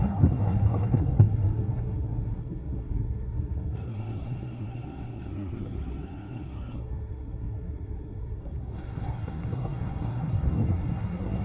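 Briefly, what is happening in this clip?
Automatic tunnel car wash heard from inside the car's cabin.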